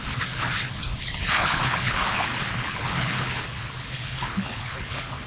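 Light splashing and dripping of water at a baby elephant's bathing tub, with a brief louder splash about a second in, over a steady outdoor hiss.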